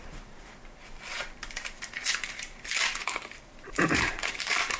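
A trading-card pack wrapper being torn open by hand: crinkling and several short sharp rips, the loudest about four seconds in.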